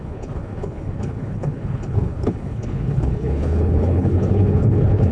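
A car's turn-signal indicator ticking steadily, about two and a half clicks a second, over the low engine and road noise heard inside the cabin. The engine and road noise grow louder from about three seconds in, and there is one soft knock near the middle.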